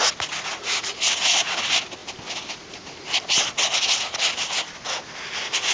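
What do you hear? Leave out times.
Rubbing and scraping right at the microphone, in irregular bursts with scattered sharp clicks and a few quieter gaps.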